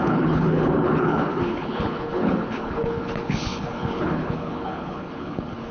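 Cat excavator demolishing a brick wall: rubble clattering and falling, with a few sharp knocks around the middle and one near the end, over the machine's steady engine.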